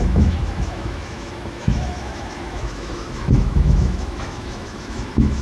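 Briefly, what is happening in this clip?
Marker pen writing on a whiteboard.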